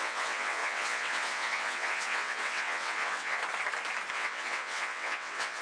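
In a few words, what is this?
audience applause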